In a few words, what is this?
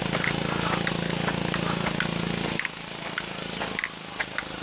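footsteps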